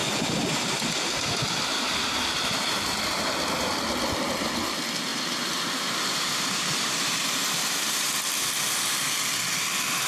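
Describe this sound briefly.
Live-steam model locomotives running on garden-railway track: steady steam and running noise from the engines and wheels on the rails.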